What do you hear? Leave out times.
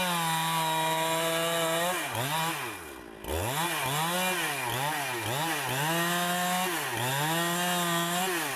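Two-stroke chainsaw cutting rain tree wood at high revs.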